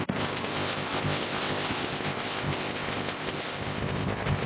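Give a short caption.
Wind rushing over the microphone of a moving car, with road noise underneath.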